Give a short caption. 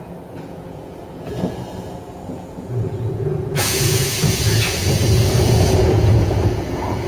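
JR 103-series commuter car arriving at a station, heard from inside.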